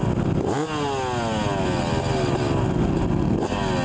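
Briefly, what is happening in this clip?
Dirt bike engines.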